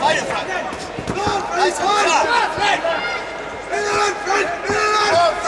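Untranscribed men's voices shouting and calling out across a boxing arena during an exchange, in short repeated calls, with a few short thuds mixed in.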